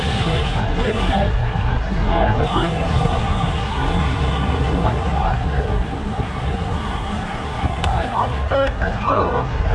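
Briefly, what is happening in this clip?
Wind rushing over an action camera's microphone while riding a bicycle in traffic: a steady low rumble throughout.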